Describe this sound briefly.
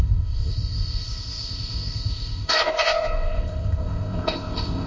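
CNR CKD8H diesel locomotive arriving at the station, sounding its multi-tone air horn.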